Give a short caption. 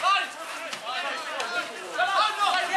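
Men's voices shouting and calling out during play in a Gaelic football match, several loud calls overlapping, with no clear words.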